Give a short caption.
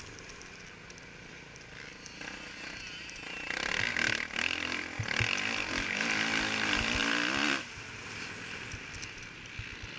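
Motocross bike engine heard up close from the onboard camera during a race lap, revving hard in several surges and easing off between them as the rider works the throttle around the track. Wind rushes over the microphone, with scattered sharp knocks from the bike.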